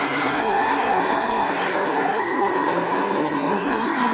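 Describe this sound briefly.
Airbus A350-900's twin Rolls-Royce Trent XWB turbofans at takeoff thrust during the takeoff roll.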